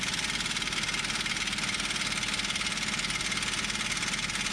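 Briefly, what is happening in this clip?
Impact wrench running in long bursts on the dozer blade's mounting bolts over a steadily idling tractor diesel.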